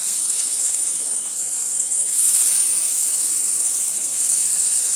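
Raw chicken pieces sizzling in hot oil and pepper masala in a frying pan: a steady hiss that swells a little about two and a half seconds in.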